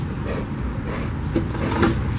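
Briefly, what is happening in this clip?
Brown bear gnawing and crunching a chunk of wood, with scattered short cracks and knocks and heavy puffing breaths, over a steady low rumble.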